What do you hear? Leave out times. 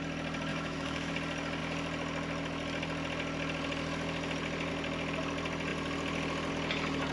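An engine running steadily, its pitch jumping to a new level several times.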